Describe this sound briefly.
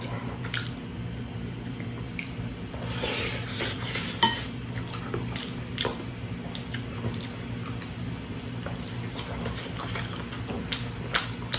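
Close, faint eating sounds: chewing, with sharp clicks and clinks of a metal fork and chopsticks against a stainless steel bowl and plates at irregular moments, over a steady low hum.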